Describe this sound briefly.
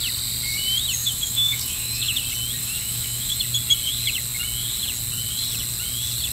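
Birds chirping outdoors: many short, high chirps come in quick succession throughout, with a few longer sliding notes, over a steady low hum.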